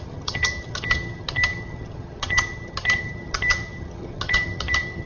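House phone's keypad beeping as a number is dialled: about ten short, high beeps, each with a button click, in an uneven rhythm.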